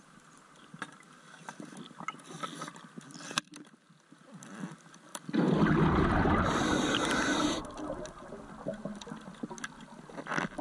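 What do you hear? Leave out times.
Underwater ambience with faint scattered clicks and crackles.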